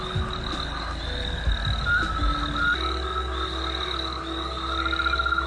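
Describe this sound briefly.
Frogs croaking in a dense, continuous chorus, with a steady pulsing high trill running through it.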